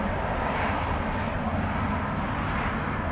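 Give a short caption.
Airbus A350-1000's Rolls-Royce Trent XWB-97 turbofans run up to takeoff thrust as the jet turns onto the runway and begins its takeoff roll. The sound is loud and steady.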